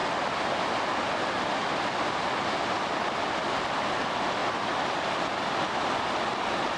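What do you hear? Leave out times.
A creek in flash flood, with muddy high water rushing steadily and loudly over rock ledges and rapids.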